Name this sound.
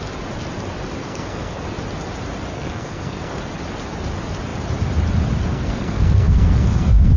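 thunderstorm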